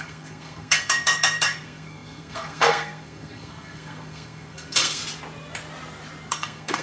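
Metal pots, pans and utensils clanking and clinking in a commercial kitchen, over a steady low hum. There is a quick run of about six ringing clinks about half a second in, then single clanks every second or two.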